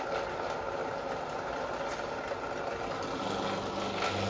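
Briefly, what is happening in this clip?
Benchtop drill press motor running steadily, with a few short changes in its sound as the bit is fed down into a wooden piece held on the table.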